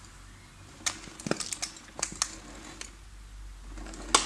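Light plastic clicks and knocks as a Traxxas TRX-4 RC crawler's tyres and chassis climb over plastic toy bricks: a quick cluster of clicks about a second in, then one sharper knock near the end.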